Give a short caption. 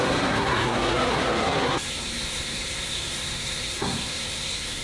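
2022 Subaru BRZ's 2.4-litre flat-four running on a cold start, heard through its full-titanium cat-back exhaust as a loud, steady rush with a steady hum.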